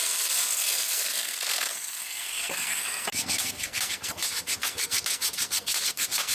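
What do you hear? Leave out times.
Angle grinder with a sanding disc running steadily against a wooden axe handle, with a high whine.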